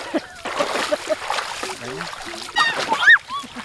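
Shallow sea water splashing around a person's legs as he wades, with a few spoken words over it.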